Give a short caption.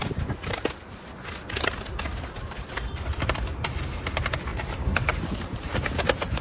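Soft detailing brush scrubbing through snow foam on car paintwork, badge lettering and grille slats, in quick back-and-forth strokes.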